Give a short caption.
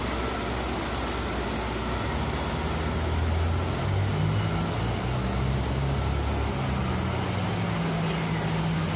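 Steady traffic noise from a busy street.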